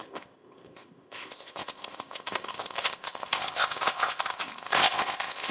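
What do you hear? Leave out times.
A foil-wrapped trading-card pack being torn open by hand, its wrapper crinkling and tearing.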